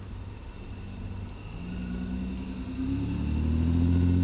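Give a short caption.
Nissan Maxima V6 with the muffler deleted and a straight pipe in place of the resonator, pulling in first gear.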